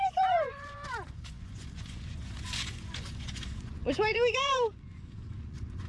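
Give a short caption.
A toddler babbling in high-pitched bursts of wordless, rising-and-falling vocal sounds.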